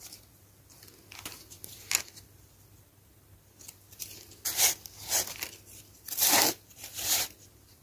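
Fingers pressing into and crumbling kinetic sand, making a series of short, soft rustles. The loudest come from about four to seven seconds in.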